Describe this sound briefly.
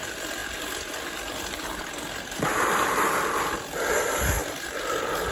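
Mountain bike rolling along a dry dirt trail: a steady rush of tyre and riding noise.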